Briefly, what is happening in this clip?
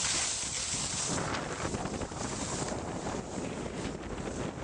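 Wind rushing over the microphone of a camera carried by a moving skier, with the hiss of skis sliding over snow.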